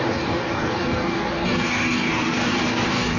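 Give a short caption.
Sawmill head saw running and cutting along a large log on the carriage, squaring off a side, over a steady machine drone. The higher, brighter part of the sound comes and goes a few times as the cut goes on.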